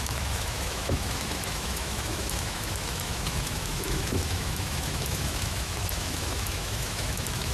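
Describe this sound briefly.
Steady rain falling on forest leaves. Sharp hits from single drops are scattered through it.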